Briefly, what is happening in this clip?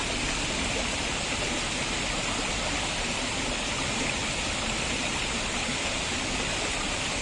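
Steady rush of running water, an unbroken hiss of a flowing stream.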